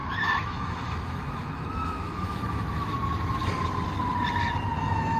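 Fire engine's wail siren, its pitch rising slowly for about two seconds and then falling in one long glide, over a steady rumble of road traffic. Two short chirps cut in, one near the start and one about four and a half seconds in.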